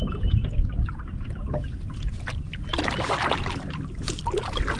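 Double-bladed kayak paddle strokes: the blades dip into the water with light splashes and drips, in irregular clusters.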